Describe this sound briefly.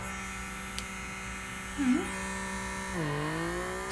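Blackhead vacuum (pore suction device) running with a steady motor hum.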